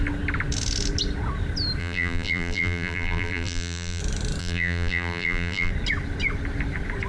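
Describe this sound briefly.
Nightingale singing among other birds: rapid repeated notes, clicks and whistled phrases.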